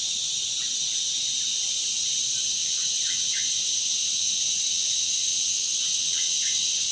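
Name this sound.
insects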